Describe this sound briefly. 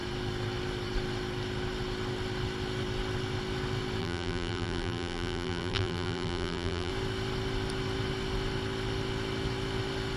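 AJS Tempest Scrambler's single-cylinder engine running at a steady cruise over a low rumble of wind and road noise, its pitch creeping slightly higher over the half-minute.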